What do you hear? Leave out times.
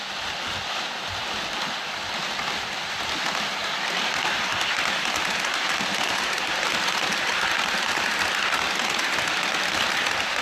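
HO-scale model train running on KATO Unitrack, its wheels and running gear making a dense, rapid clatter much like rain.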